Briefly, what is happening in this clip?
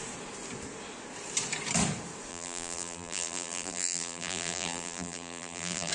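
Knocks and clicks from handling the drawers of a flat-pack Solimo TV unit.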